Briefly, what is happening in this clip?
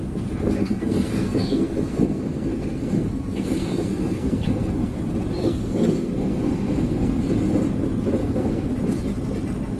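Freight train covered hopper cars rolling past close by: a continuous rumble of steel wheels on rail, with clicks as the wheels cross rail joints.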